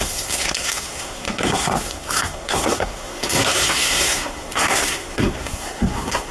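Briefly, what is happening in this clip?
Sheets of paper rustling and sliding across a tabletop, with scattered taps and knocks as small craft supplies are picked up and set down.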